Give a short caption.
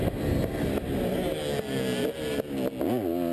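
1983 Honda CR480 two-stroke single-cylinder motocross engine under hard riding, its note rising and falling again and again as the rider opens and closes the throttle.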